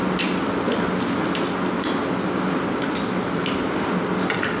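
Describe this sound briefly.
A person eating by hand, with wet chewing and lip smacks and scattered small sharp clicks, over a steady low hum.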